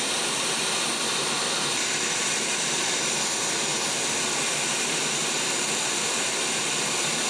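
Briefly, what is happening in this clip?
Hot air rework station blowing a steady hiss through its nozzle, with airflow set to 60%, while it holds the solder under a chip on a graphics card board molten.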